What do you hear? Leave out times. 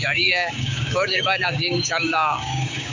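A man talking continuously over street traffic, with a small vehicle engine running steadily underneath.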